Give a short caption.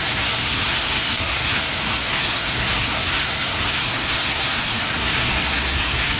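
Steady, even hiss of falling or running water.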